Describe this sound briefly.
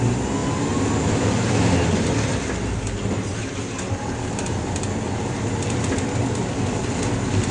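Public light bus (green minibus) driving, heard from inside the cabin: a steady low engine and road rumble with scattered light clicks and rattles.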